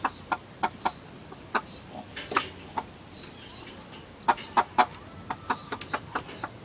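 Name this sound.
chicken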